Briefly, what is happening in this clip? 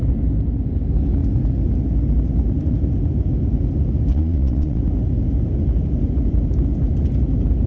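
Steady, loud, low rumble of an Airbus A321neo's engines at climb thrust and the rushing air, heard inside the passenger cabin during the initial climb after takeoff.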